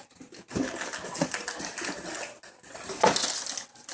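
Clear plastic packaging being handled and crinkled, with one sharp knock a little over three seconds in.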